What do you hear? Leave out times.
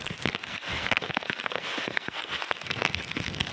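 Typhoon rain pouring and storm wind gusting through banana plants, a dense steady rush that swells louder several times.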